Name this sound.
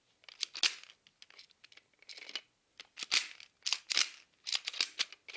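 toy launcher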